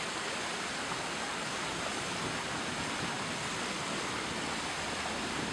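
A plaza fountain's jets splashing and water running across the paving: a loud, steady rush of water that never lets up.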